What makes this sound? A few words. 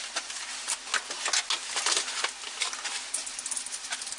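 power drill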